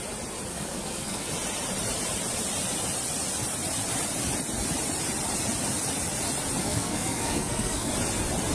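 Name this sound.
flood water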